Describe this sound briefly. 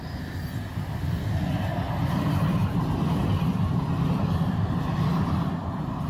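Electric-locomotive-hauled passenger train passing close by at speed: a heavy rumble and rattle of wheels on the rails.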